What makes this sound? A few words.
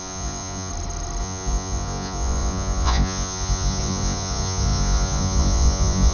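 car engine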